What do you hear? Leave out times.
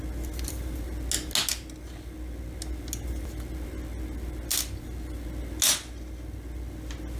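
Paintbrushes being set down one by one on a wooden tabletop: a series of sharp, irregular clacks, some in quick pairs, over a steady low room hum.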